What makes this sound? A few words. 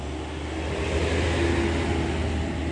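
vehicle horn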